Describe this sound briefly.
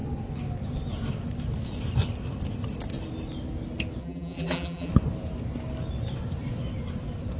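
Budgerigars, faint: a few soft chirps and short whistles among scattered small clicks and taps.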